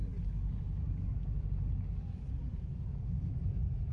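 Steady low rumble of a 4x4 driving on a snow-covered road, engine and tyre noise heard from inside the cabin.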